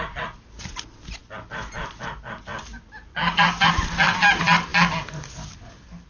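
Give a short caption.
Domestic cat growling and yowling over its prey.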